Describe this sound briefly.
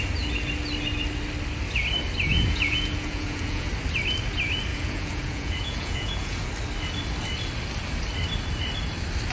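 Small birds chirping over and over, short quick calls that come in clusters, with a steady low rumble of wind on the microphone underneath.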